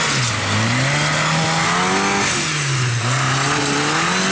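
Off-road trial 4x4's engine revving hard in surges under load as it climbs over rocks: the pitch climbs, drops back and climbs again about three times.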